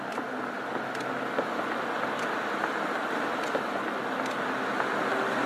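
A car approaching along the road, its engine and tyre noise growing steadily louder.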